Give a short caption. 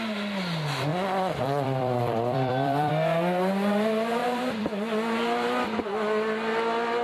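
Rally car engines revving hard as the cars pass at speed, the pitch climbing and dropping again and again through gear changes and lifts off the throttle. Several cars follow one another, with abrupt changes in the sound between them.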